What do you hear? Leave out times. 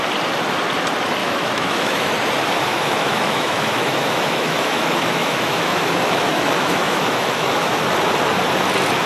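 Steady rushing of river water.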